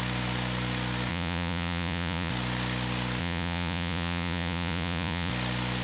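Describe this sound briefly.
Miller Bobcat 250 engine-drive welder's engine running steadily.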